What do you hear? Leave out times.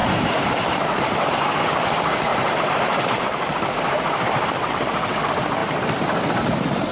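Ride-on miniature railway train running along the track, its wheels clattering over the rails.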